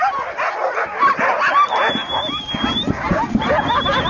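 A team of harnessed sled dogs barking and yipping, many overlapping yelps at once, with one long high whine held for about a second near the middle.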